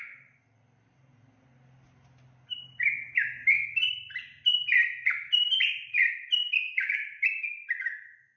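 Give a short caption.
Female yellow-vented bulbul (trucukan) singing loudly: three rapid chattering phrases of short notes, many sliding down in pitch.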